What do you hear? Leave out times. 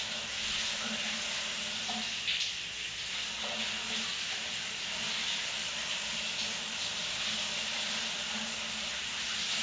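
Shower running: a steady hiss of water spray falling in a tiled shower stall onto a person standing under it, with a few small splashes.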